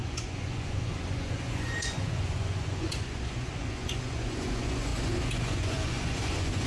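A steady low background hum, with a few light clicks as fresh vegetables are handled on the table.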